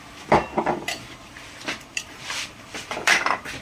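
A metal spoon clinking against dishes while spices are measured out: a sharp clink with a short ring about half a second in, a few lighter knocks after it, and another cluster of clinks near the end.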